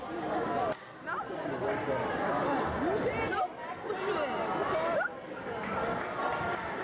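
Spectators chattering in a large, echoing gymnasium during a basketball game. A few brief rising squeaks come from sneakers on the hardwood court.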